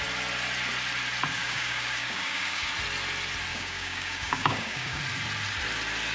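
Pieces of fried fish sizzling in a pan of hot curry sauce, a steady frying hiss, with a few clicks as the pieces are put back in.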